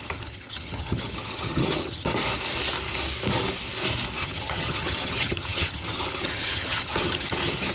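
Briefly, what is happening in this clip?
Gloved hands crushing and squeezing broken pieces of a frozen ice cream bar: crackling and squishing.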